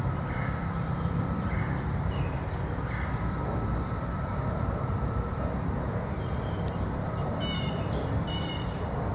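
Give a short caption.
Outdoor woodland ambience: songbirds chirping and calling.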